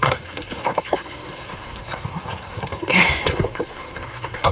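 Camper van overhead cupboard doors and latches clicking and knocking as they are opened and shut, with a short rustle of rummaging about two and a half seconds in.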